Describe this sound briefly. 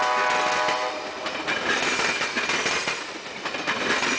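Amtrak P42 diesel locomotive approaching and passing, its horn sounding the long, long, short, long grade-crossing signal, with the engine rumble growing louder between the first two blasts. As the passenger cars go by, their wheels clatter rhythmically over the rail joints.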